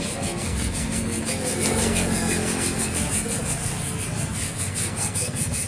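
Hand file rasping across a saw blade's teeth, sharpening it, in a quick, even rhythm of strokes.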